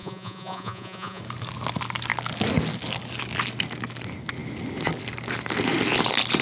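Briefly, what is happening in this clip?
Close-miked biting and chewing of a sauce-glazed fried chicken drumstick, with wet, sticky mouth sounds and many irregular small clicks as the meat is torn from the bone.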